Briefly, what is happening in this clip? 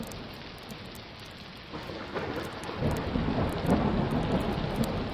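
Thunderstorm: steady heavy rain with rolling thunder.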